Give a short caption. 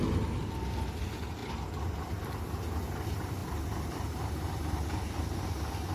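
Combine harvester's diesel engine running with a steady low rumble as the machine drives slowly along the road.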